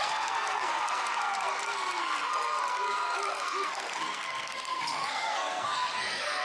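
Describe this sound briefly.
Sounds of a basketball game in a gymnasium: a basketball bouncing on the court floor, sneakers squeaking, and indistinct voices of players and spectators.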